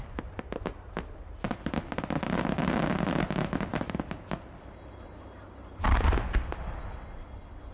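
Aerial fireworks bursting: sharp cracks and a dense run of crackling stars, then a single loud, deep boom about six seconds in, followed by scattered cracks.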